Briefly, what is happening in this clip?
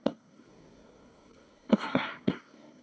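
Stylus tapping on a tablet's glass screen during handwriting: a string of sharp, irregular clicks.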